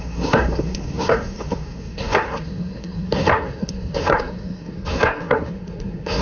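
Chef's knife slicing a cucumber into rounds on a bamboo cutting board: about eight sharp knocks of the blade hitting the board, roughly one a second at an uneven pace.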